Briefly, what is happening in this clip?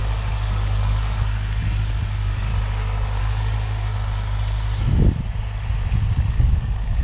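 Tractor diesel engine running steadily with a low, even hum.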